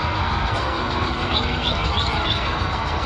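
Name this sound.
bird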